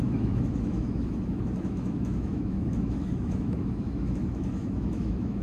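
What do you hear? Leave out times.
Eurotunnel Shuttle train running through the Channel Tunnel, heard from inside a car-carrying wagon: a steady low rumble of the wheels and wagon, climbing the gradient toward the UK end.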